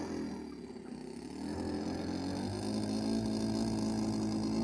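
Saito 182TD twin-cylinder four-stroke glow engine of a large RC biplane running up. Its pitch rises over a couple of seconds and then holds at a steady high speed as the model starts its takeoff roll across the grass.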